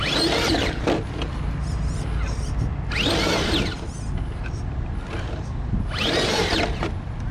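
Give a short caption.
Electric motor and gear drivetrain of a scale RC rock crawler whining as it climbs over rocks and sand.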